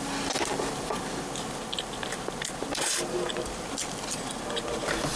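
Close-up eating sounds: a metal fork scooping soft sponge cake with scattered sharp clicks, then biting and chewing a mouthful.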